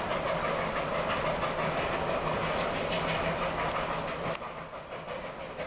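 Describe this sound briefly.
Puffing Billy narrow-gauge steam locomotive working a passenger train.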